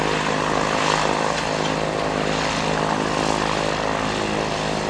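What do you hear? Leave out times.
Cessna T206H Turbo Stationair's turbocharged six-cylinder engine and propeller running steadily at low taxi power.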